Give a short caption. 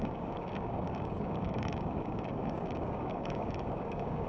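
Road bike in motion: wind rushing over the handlebar-mounted camera's microphone together with tyre and road noise, with scattered small clicks.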